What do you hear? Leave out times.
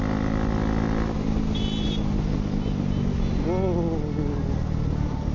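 Bajaj Pulsar NS200 single-cylinder motorcycle engine running under way.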